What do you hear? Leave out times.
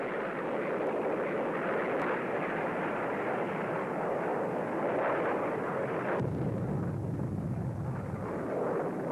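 A loud, steady rumbling roar of air-combat noise, of the kind laid over gun-camera film.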